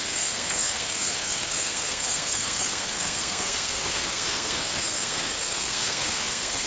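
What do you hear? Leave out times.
Router on a slab-flattening sled, running steadily while surfacing a live-edge walnut slab: a high-pitched motor whine that wavers slightly, over a steady hiss of cutting.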